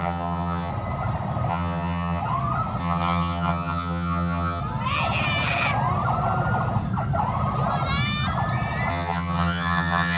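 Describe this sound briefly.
Several police escort sirens wailing at once, their quick rising-and-falling sweeps overlapping continuously over a steady low rumble.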